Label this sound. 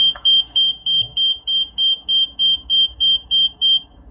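buzzer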